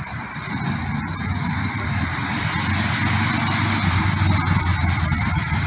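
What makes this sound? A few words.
motorcycle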